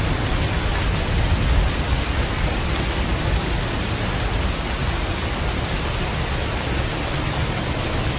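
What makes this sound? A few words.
thunderstorm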